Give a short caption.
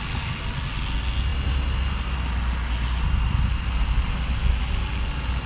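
Blade 230S electric RC helicopter hovering and manoeuvring: a steady high whine from its brushless motors and rotors, with thinner tones that waver in pitch as the pilot corrects.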